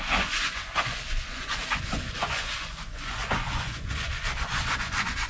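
Repeated scraping and rubbing strokes at an irregular pace, a dozen or so over several seconds, with a faint low rumble beneath.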